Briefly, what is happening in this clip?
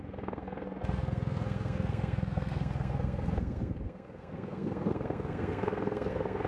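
Low-flying military helicopter, a UH-60 Black Hawk by its look, with a steady rotor chop and turbine sound.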